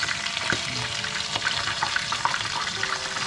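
Flour-coated basa fish fillets frying in hot oil in a pan: a steady sizzle with many small crackling pops.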